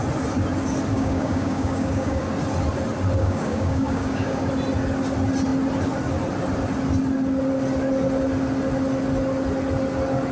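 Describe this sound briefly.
Buenos Aires Subte Line E metro train running through a tunnel, heard from inside the car.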